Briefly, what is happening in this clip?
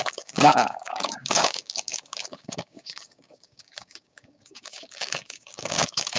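Plastic trading-card pack wrapper crinkling and crackling in irregular bursts as it is handled and torn open.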